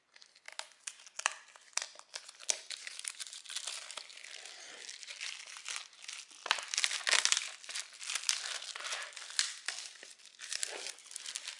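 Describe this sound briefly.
Clear plastic shrink-wrap being torn and peeled off a vinyl LP sleeve, crinkling and crackling.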